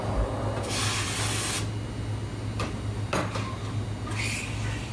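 Espresso machine steam wand hissing in a burst of about a second, then a sharp knock, then a shorter hiss as the wand is purged. A low steady hum runs underneath.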